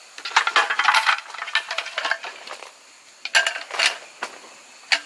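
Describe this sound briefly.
Clattering and rattling of a small folding metal camp table being set up: the X-frame legs opened and the tabletop fitted on, in several bursts of knocks and jangles.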